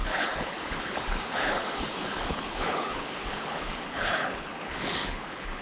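A hiker breathing hard on a steep climb, in a steady rhythm of roughly one puff a second, over a steady hiss.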